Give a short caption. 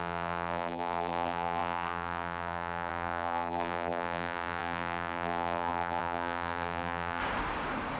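Road traffic: about five cars pass one after another, each swelling and fading.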